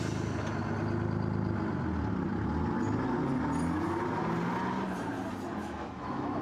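Engine of vintage vicinal railcar AR.86 running, its pitch wavering and changing as the railcar pulls away along the track, with a short hiss of air at the start.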